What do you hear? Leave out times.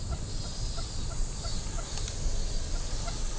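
Wind rumbling on the microphone of a moving bicycle, over cicadas buzzing in the park's trees.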